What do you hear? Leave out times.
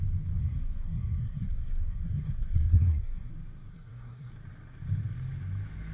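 Volvo 740 GL engine running under load, heard through a camera on the hood, rising in pitch several times as the throttle is pressed.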